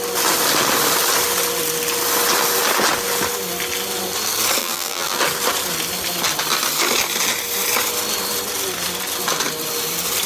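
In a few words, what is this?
vacuum cleaner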